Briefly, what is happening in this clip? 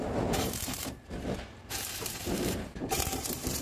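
Stick arc welding a twisted rebar ring onto a square steel tube.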